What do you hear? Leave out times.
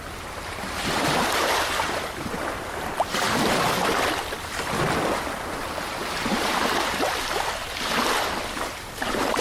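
Ocean surf: waves washing in and drawing back.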